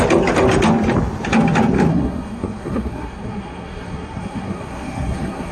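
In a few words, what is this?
excavator bucket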